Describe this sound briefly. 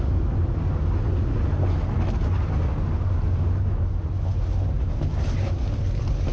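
Vehicle driving along a stony gravel track, heard from a camera mounted on it: a steady low rumble of engine and road noise.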